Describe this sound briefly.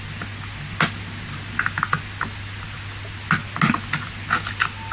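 Small screwdriver clicking and scraping against a small screw and a thin metal cover plate: scattered light metallic clicks.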